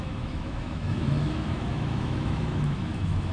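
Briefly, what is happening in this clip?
Mercedes-Benz Conecto LF city bus heard from inside the passenger cabin while under way: the diesel engine runs with a steady low hum over road noise.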